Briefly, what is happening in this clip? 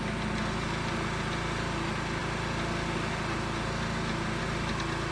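The small gas engine of a Harbor Freight towable trencher running steadily.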